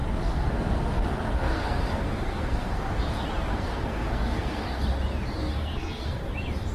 Soundscapes > Nature
Birds and traffic
Sounds of traffic and birds singing from the window of my home office in Virginia.